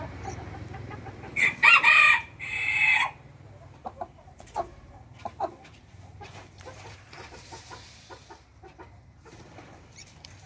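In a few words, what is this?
rooster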